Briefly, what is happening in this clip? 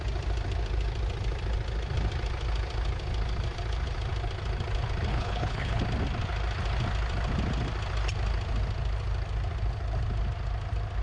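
McCormick International B414's 2.5-litre four-cylinder diesel engine running steadily under load as it pulls a two-furrow mounted plough through the soil.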